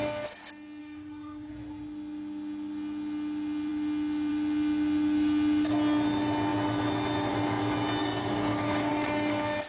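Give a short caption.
CNC machine spindle milling an aluminium plate: a steady motor hum under a harsh cutting noise.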